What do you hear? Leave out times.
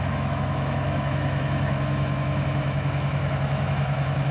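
ISEKI 325 rice combine harvester running steadily as it cuts rice, a constant engine drone with the hum of its machinery.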